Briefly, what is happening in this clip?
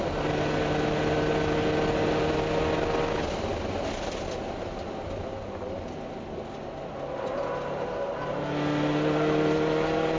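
Scion FR-S's 2.0-litre flat-four engine heard from inside the cabin under hard acceleration on track. Its pitch climbs and drops suddenly at three upshifts.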